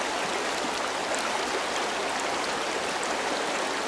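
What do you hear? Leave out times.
Steady rush of a shallow mountain river flowing over its stony bed.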